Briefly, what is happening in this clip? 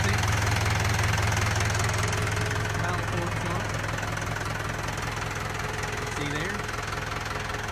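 Massey Ferguson 573 tractor's diesel engine idling steadily.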